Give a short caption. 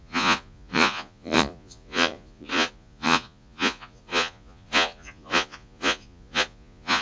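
Close-miked chewing of a mouthful of flying fish roe (tobiko).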